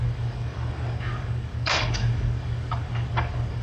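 Plastic clicks from a brick-built LEGO toy gun being handled: one sharp click about two seconds in, a second just after, then three lighter clicks. A steady low hum runs underneath.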